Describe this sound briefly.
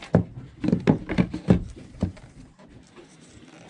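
Handling noise of a plastic VHF radio being test-fitted into a cutout in a fiberglass helm panel.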